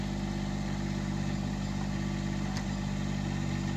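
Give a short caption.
Massey Ferguson GC1710 compact tractor's three-cylinder diesel engine running steadily while it powers the backhoe hydraulics digging out a tree stump. Its note changes a little now and then as the hydraulics take the load.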